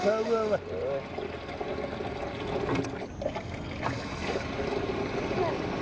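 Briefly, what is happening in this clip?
Water running from the spout of a green cast-iron water pump and splashing steadily.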